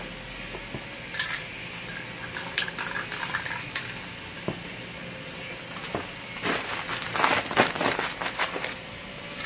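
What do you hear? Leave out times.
A crumpled sheet crinkling and rustling as it is handled and dabbed onto a spray-painted canvas to texture the paint.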